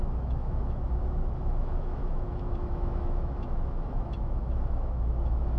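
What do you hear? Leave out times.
Steady low rumble of a MAN TGA truck's engine and tyre noise, heard inside the cab while cruising on the highway.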